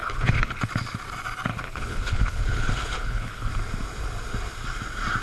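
Snowboard sliding across a plastic jib box and then riding on packed snow: a steady scraping hiss of the board's base and edges, with a few short scrapes or knocks, the loudest about half a second in, over a low wind rumble on the microphone.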